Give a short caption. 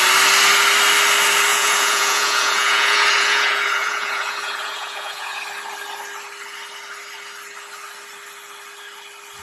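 Vidal Sassoon hot-air curling dryer running.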